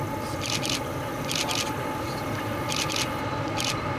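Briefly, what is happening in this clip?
Norfolk Southern diesel freight locomotives working toward the listener, a low engine rumble growing steadily louder as the train approaches.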